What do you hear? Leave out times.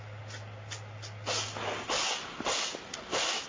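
A cat in a sneezing fit.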